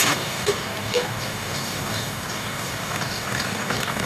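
Two light metallic clicks from a stainless steel camping kettle's lid being handled, within the first second or so, then quiet open-air background with faint, repeated high chirps.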